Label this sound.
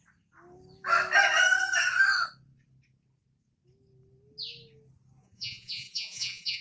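rooster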